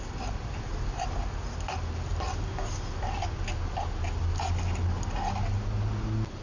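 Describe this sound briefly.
Sugar melting into caramel in a saucepan.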